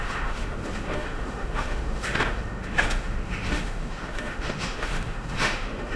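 Careful footsteps on an icy cobblestone street: a few uneven, scattered steps over a low steady rumble.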